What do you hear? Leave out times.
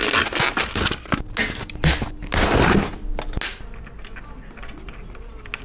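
Polystyrene foam packing and cable ties being cut and pulled off an e-bike: a quick run of sharp snips, snaps and crunches. Quieter handling noise follows.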